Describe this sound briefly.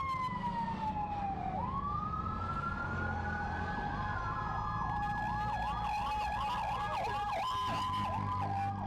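Fire truck siren: a long wail falling in pitch.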